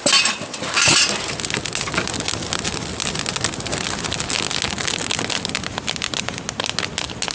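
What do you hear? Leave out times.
Small wood campfire crackling and popping.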